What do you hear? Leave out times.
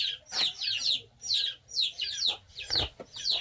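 Chickens calling.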